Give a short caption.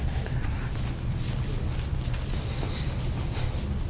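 Hands and forearm pressing and sliding over an oiled bare back during soft-tissue work: faint skin friction with many small soft clicks.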